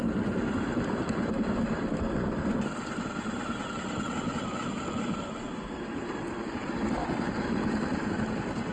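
A 1/12-scale MN-86KS Benz G500 RC truck driving off-road: its small electric motor and drivetrain run steadily under a rough, noisy rumble. The sound cuts off suddenly near the end.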